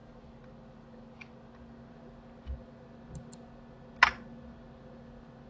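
Scattered clicks of a computer keyboard and mouse, a handful of faint ones and one loud keystroke about four seconds in, over a steady low hum.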